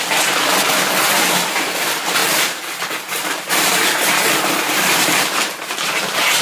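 Parcel packaging of paper and plastic rustling and tearing as it is opened by hand, in irregular crackles.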